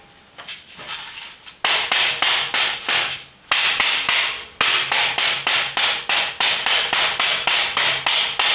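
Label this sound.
knocking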